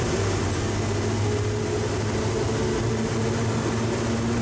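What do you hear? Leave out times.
Hartsfield-Jackson Plane Train, a rubber-tyred automated people mover, heard from inside the car as it runs through its tunnel.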